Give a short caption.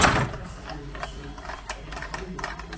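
Hand tools clicking and knocking as they are handled.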